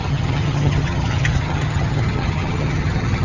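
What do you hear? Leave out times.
Bicycle riding along a paved path: a steady low rolling rumble from the ride.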